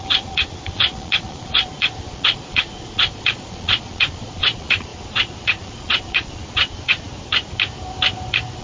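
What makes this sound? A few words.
cricket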